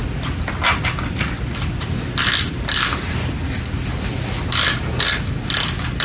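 Ratcheting lace dial on a wrist fracture brace being turned to tighten the brace, giving a series of sharp clicks, single and in close pairs, with a couple of longer pauses.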